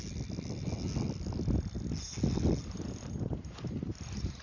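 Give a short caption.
Spinning reel being cranked to retrieve a lure, its gears whirring steadily.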